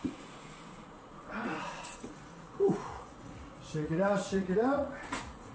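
A man breathing hard between exercise reps, with a short grunt-like exhale about two and a half seconds in. A man's voice follows for the last couple of seconds.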